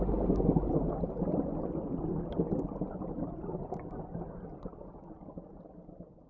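River water gurgling and bubbling over a stony bed, with scattered small clicks. It fades out gradually to silence near the end.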